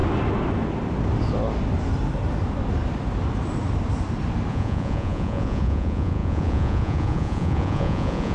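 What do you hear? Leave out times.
City street traffic: cars driving through an intersection, a steady low rumble of engines and tyres.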